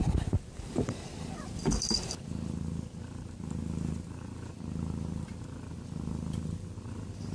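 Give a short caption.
Tuxedo mother cat purring as she nurses her newborn kittens.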